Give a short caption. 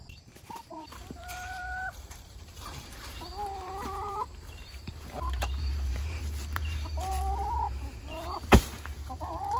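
Backyard hens calling.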